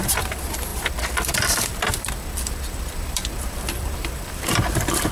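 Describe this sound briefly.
Scattered light clicks, taps and rattles of plastic wiring connectors and the car radio's metal casing being handled while the radio's harness plugs are unplugged, with a few sharper clicks now and then.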